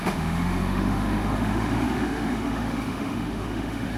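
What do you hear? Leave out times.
JCB backhoe loader's diesel engine working, revving up and easing off again and again as the machine scoops and carries soil in its front bucket.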